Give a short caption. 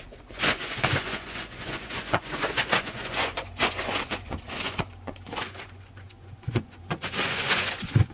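Plastic carrier bags rustling, with groceries being handled and set down with irregular knocks and clicks while shopping is unpacked into the fridge.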